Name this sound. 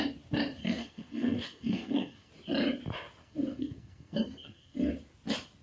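pig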